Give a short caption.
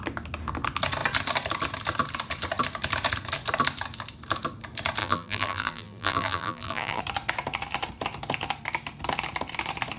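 Fast touch-typing on mechanical keyboards, a rapid stream of key clacks, demonstrating the three switch types in turn: linear switches first.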